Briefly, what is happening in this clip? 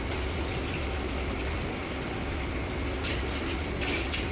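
Steady rushing noise of a gas wok burner and kitchen exhaust fan, with a low hum.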